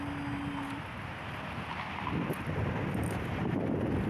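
Wind buffeting a phone's microphone, with road traffic noise underneath; a single steady tone holds for about the first second, and the wind gusts loudest near the end.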